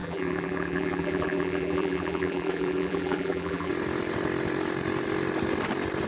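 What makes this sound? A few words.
motorcycle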